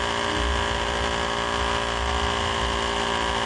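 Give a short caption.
Mini electric air compressor running steadily as it pumps up a tyre: a constant motor-and-piston hum with an uneven low throb.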